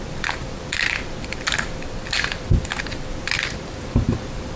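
Square-1 puzzle's plastic layers clicking as a quick sequence of layer turns and slices is done by hand: a series of short, sharp clicks, roughly two a second.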